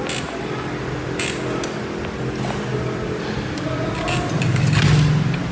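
Light plastic clicks and taps from a baby swing's mobile arm being handled, with one sharper click about four and a half seconds in, over a steady low hum.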